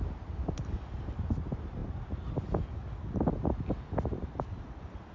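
Breeze buffeting the microphone: a low, fluctuating rumble, with a few faint short sounds in between.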